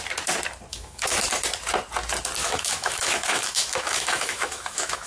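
Clear plastic packaging crackling and clicking in irregular small bursts as it is handled, with a short lull about half a second in.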